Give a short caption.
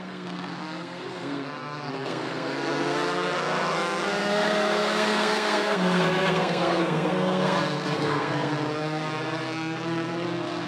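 Several mini pickup truck race engines revving up and down together as the pack laps the track, their overlapping pitches rising and falling.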